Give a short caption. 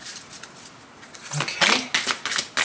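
A deck of moon oracle cards being shuffled by hand.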